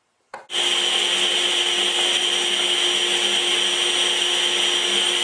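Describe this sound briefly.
Electric woodworking power tool running steadily while cutting wood, with a constant whine over a hiss.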